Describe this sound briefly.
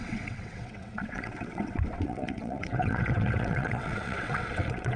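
Muffled underwater sound of a scuba diver breathing through a regulator.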